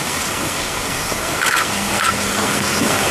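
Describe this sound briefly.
Male greater sage-grouse strutting display.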